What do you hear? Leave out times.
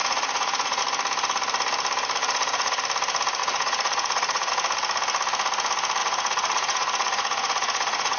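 Wilesco D16 toy steam engine, freshly overhauled, running steadily: a rapid mechanical chuffing from its single oscillating cylinder over a continuous hiss of steam.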